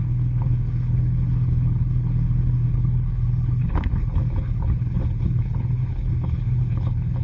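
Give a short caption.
A wakeboard tow boat's engine running steadily at towing speed, a loud low drone, with rushing water and wind over it and a few short knocks.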